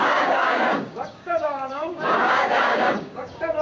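Marching group of students chanting slogans in call-and-response: a lone leader shouts a line and the whole group shouts back in unison. The group's reply comes at the start and again about halfway, with the leader's call between and near the end.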